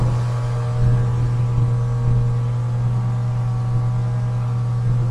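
Steady low electrical hum with a few fainter steady higher tones over it, and a few soft bumps.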